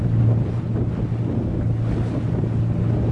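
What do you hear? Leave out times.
Small boat's outboard motor running with a steady low hum, while wind buffets the microphone and water rushes past the hull.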